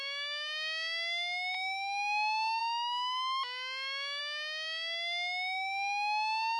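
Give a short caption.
An EST (Edwards) fire alarm speaker strobe, driven by a Notifier VEC-25/50X voice evacuation panel, sounds its slow whoop evacuation tone.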